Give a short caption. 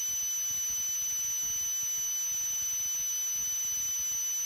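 A steady high-pitched tone over a constant hiss, unchanging in pitch and level.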